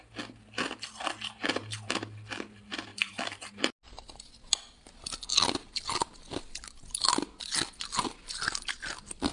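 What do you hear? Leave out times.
Hard ice cubes being bitten and chewed close to the mouth: a fast, uneven run of sharp, brittle crunches.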